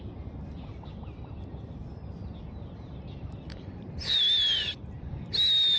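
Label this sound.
whistle call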